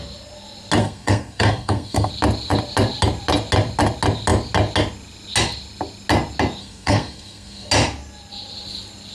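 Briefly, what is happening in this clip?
A steel screwdriver tip working at rust on an old cast-iron charcoal iron.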